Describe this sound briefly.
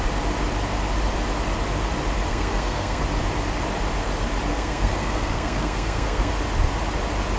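Steady background hiss with a low hum: room tone, with no distinct sound event.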